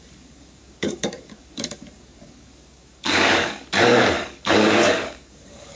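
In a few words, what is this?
immersion blender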